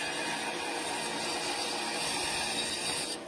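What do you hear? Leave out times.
Electric bandsaw running steadily.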